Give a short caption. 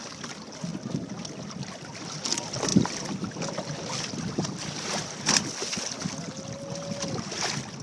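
Wind buffeting the microphone while water slaps and splashes against the hull of a Hobie Adventure Island sailing kayak under way through ocean chop, with many short irregular splashes over a steady rush.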